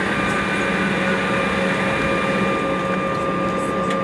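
Steady cabin noise inside an Embraer E190 taxiing, its jet engines at idle: an even hum with several steady whining tones layered through it.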